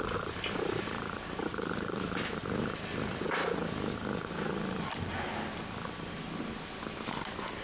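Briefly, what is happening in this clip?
Tabby-and-white kitten purring softly while being stroked, the purr swelling and fading with each breath.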